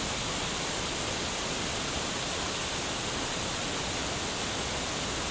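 Waterfall pouring over rock: a steady, unbroken rush of falling water.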